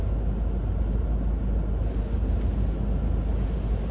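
Steady low drone inside a car cabin, the car's engine running, with a faint hiss rising about halfway through.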